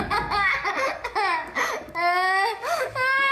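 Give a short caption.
A young child laughing in a string of high-pitched bursts.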